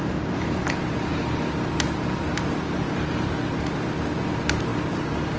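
A steady low hum with about four faint, sharp clicks of a small plastic bottle against a plastic watercolor palette as water is put onto its mixing wells.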